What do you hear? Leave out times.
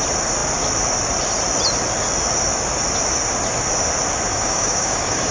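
Steady high-pitched insect chorus, a continuous unbroken drone, over an even hiss, with a few short faint chirps scattered through.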